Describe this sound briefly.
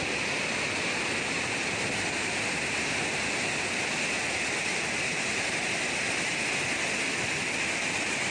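Rushing water of a waterfall and its rapids pouring over sandstone boulders, a steady unbroken rush.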